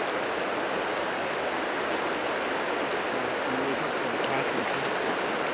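Shallow river running over a gravel bed: a steady rush of flowing water.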